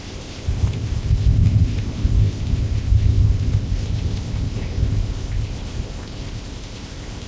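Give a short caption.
Steady rain falling, with rolling thunder.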